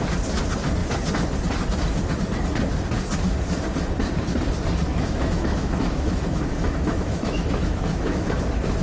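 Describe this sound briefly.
GWR Collett Goods 0-6-0 steam locomotive running along the line, heard from the side of its boiler: a steady rumble with frequent irregular clicks and knocks of the wheels on the track.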